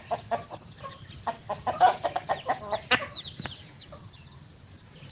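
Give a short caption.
A flock of chickens clucking while they feed: a near-continuous run of quick, soft clucks.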